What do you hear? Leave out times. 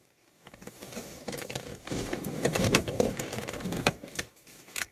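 A person chewing and eating a burger, with faint scattered mouth clicks.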